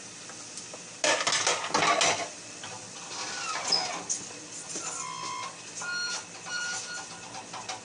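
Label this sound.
ladle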